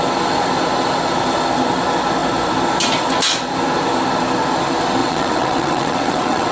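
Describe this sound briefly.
Suction vacuum motor running steadily.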